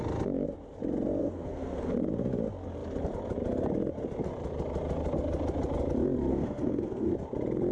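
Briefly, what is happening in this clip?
Dirt bike engine running hard and revving up and down over and over as the bike is ridden over rough rocky ground.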